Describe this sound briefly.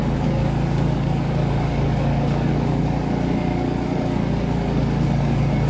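Petrol cylinder lawn mower engine running steadily with a scarifier cassette fitted.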